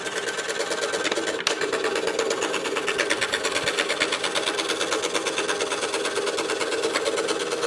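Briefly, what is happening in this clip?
DeWalt scroll saw cutting through a wooden board, its blade stroking up and down in a fast, even buzz.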